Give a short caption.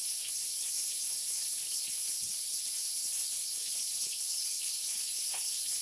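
Pressure cooker letting off steam through its whistle: a loud, steady hiss that starts suddenly and keeps going, the sign that the cooker has come up to pressure.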